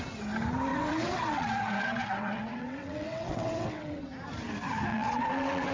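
Nissan Silvia S14 drift car with a 1JZ straight-six swap, its engine revving up and down through a drift, rising and falling in pitch about three times, with tires skidding and squealing on concrete.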